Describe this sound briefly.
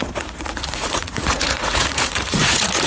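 Red slime kneaded and squeezed by hand, giving a dense, irregular run of small clicks and crackles.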